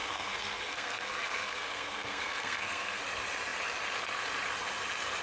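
Steady sizzling hiss of sliced potatoes, onions and dried red chillies frying in oil in an enamel pot.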